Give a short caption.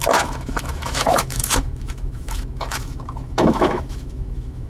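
Trading cards and their packs being handled: a busy run of sharp clicks and snaps as cards are flicked through.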